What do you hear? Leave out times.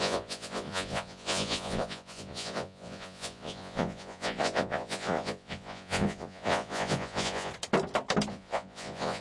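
Hailstones pelting down on hard surfaces, a dense, irregular clatter of many sharp impacts that does not let up.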